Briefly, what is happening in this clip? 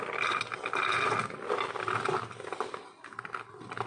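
Diced vegetables being swept by hand off a steel plate and dropping into a pressure cooker: an uneven run of soft rattles and patters.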